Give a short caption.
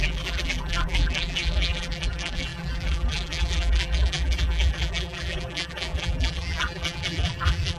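Small birds chirping in a dense, rapid, continuous stream, over a steady low rumble.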